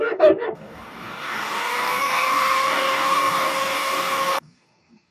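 Handheld hair dryer switched on, its motor whine rising as it spins up, then blowing steadily with a rushing air noise. It cuts off suddenly about a second before the end.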